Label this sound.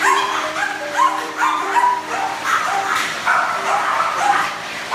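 dog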